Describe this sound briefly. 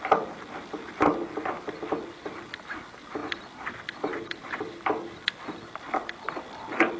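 Irregular clicks and knocks from hands working a cold laminating machine while its pressure knobs are turned down onto the rollers.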